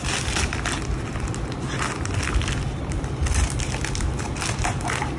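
Scissors cutting open a white plastic mailer, with irregular crinkling and rustling of the plastic as it is held and cut.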